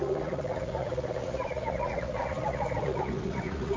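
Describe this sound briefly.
Swamp ambience: a dense chorus of frog-like croaks and chirping animal calls, rapid and repeating, over a low steady hum.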